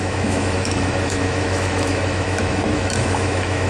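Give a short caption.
Steel ladle stirring hot milk in a steel pot, giving a few light scattered clicks against the pot, over a steady low hum.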